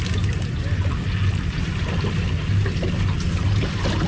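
Boat engine running steadily with a low hum, under a wash of water noise.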